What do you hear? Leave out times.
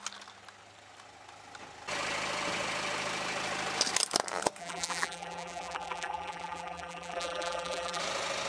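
Hard plastic toys cracking and crunching under a car tyre, in about six separate bursts of sharp snaps. The car's engine runs steadily between them.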